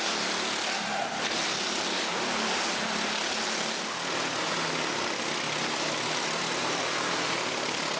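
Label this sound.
motorcycle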